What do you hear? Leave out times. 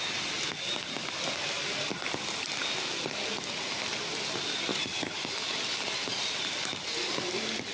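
Heavy rain falling on forest leaves: a dense, steady patter of countless small drop hits.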